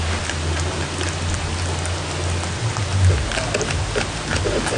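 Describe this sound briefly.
Domestic rabbit biting and chewing a nectarine held in a hand.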